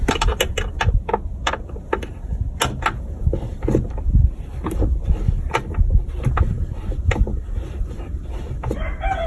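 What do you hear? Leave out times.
An Allen wrench turning Allen-head bolts on a metal grab-handle bracket, with irregular metal clicks and knocks as the hex key is repositioned and the bolts are tightened.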